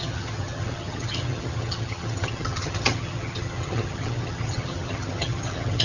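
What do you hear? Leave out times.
Eating by hand, rice and mutton curry off a banana leaf: scattered short clicks and smacks of chewing and fingers working rice, over a steady low hum.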